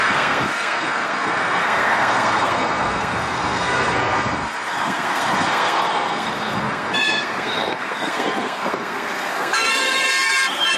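Steady road traffic noise with vehicle horns honking: a few short toots, then a longer honk of about a second near the end.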